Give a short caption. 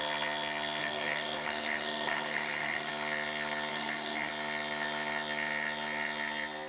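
A 12 mm single-insert indexable endmill on a CNC mill spindle at 4600 rpm, rough-cutting St37 mild steel: a loud, steady cutting noise over a pitched tone.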